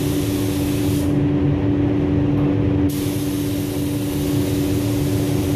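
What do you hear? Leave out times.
Gravity-feed compressed-air paint spray gun hissing as it sprays clear coat, over a steady mechanical hum.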